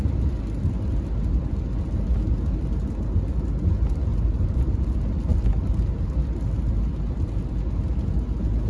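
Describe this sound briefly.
Steady low rumble of a car driving on a wet road, heard inside the cabin, with rain on the car.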